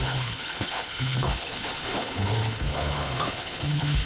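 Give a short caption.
Bacon strips sizzling in a hot nonstick frying pan, with a spatula stirring them and tapping and scraping the pan now and then.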